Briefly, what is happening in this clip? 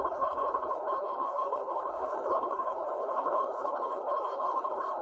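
Morse code (CW) from the M12 Russian number station received on a Tecsun H-501X shortwave radio in upper sideband: a high beeping tone keyed on and off in dots and dashes over a constant bed of shortwave static hiss.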